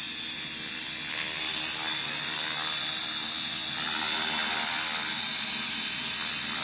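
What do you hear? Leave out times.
Align T-Rex radio-controlled helicopter's motor and rotor whining at a steady high pitch.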